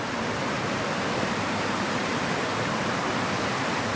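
Creek water rushing over the rhyolite rock of a shut-in waterfall: a steady, even rush with no breaks.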